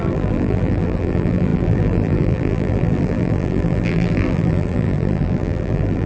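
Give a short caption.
WDM-3A diesel-electric locomotive running light, its ALCo V16 diesel engine running with a steady low drone as it rolls slowly along the platform.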